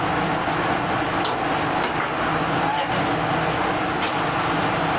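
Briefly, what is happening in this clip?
Steady roar of a commercial kitchen's gas wok burners and range exhaust, with a constant hum.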